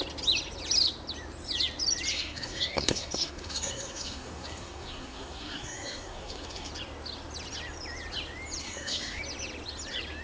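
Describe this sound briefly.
Songbirds singing and chirping together, a dense chorus of many short high notes that keeps going throughout.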